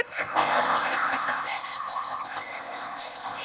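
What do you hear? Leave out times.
A group of girls laughing together, several high-pitched voices overlapping in giggles.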